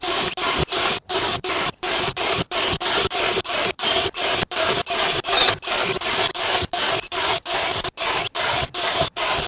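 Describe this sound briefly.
Hercules HC91K1 cordless compact drill in its low-speed, high-torque first gear, boring holes through a wooden board with a spiral wood bit.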